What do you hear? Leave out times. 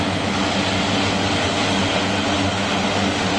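Twin turboprop engines of a small commuter plane, a Let L-410, running on the ground with a steady high whine over the propeller noise.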